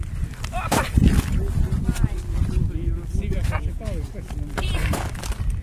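A lift net hauled up through an ice hole by its rope, hand over hand, with boots shifting on snow and a few sharp knocks about half a second in, over a steady low rumble. Brief wordless voice sounds come in the middle.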